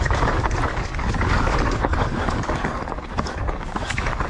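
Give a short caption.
Mountain bike descending a dirt trail, heard from a camera on the rider: steady wind rumble on the microphone mixed with tyres on dirt and gravel, and many quick clattering knocks as the bike goes over bumps.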